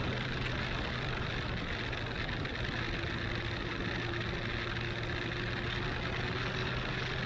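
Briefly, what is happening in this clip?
Huanglong 600 inline-four motorcycle running at road speed, with wind and road noise over a low, steady engine note.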